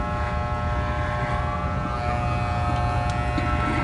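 Corded electric hair clipper buzzing steadily as it trims hair.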